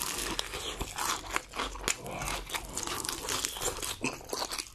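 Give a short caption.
Close-miked crunching and chewing of crispy battered fried chicken: a long, dense run of crackly bites as the coating breaks between the teeth.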